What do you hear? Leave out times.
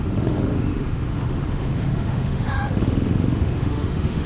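Busy road traffic: motorcycle-sidecar tricycles and cars running past, with a continuous engine and tyre rumble.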